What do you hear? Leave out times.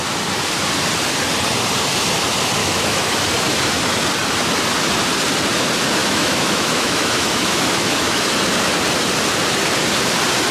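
Twin Falls, a large waterfall, rushing steadily over rock.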